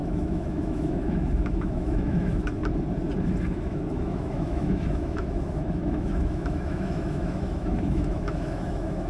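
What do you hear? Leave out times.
High-pressure sewer jetter running with a steady drone while its hose is worked through fat deposits clogging the drain, with a few faint clicks over it.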